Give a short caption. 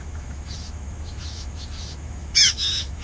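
Male satin bowerbird calling during his courtship display.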